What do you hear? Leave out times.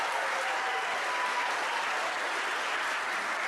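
Church congregation applauding the newly married couple.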